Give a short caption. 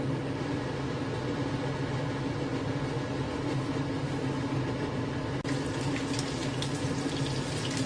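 A steady hum and hiss runs under a wok of hot oil on a gas burner.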